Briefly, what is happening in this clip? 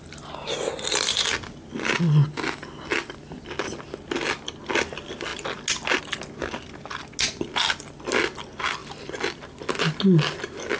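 Close-up crunching and chewing of raw cucumber spears dipped in sauce: many sharp, irregular crunches as the cucumber is bitten and chewed.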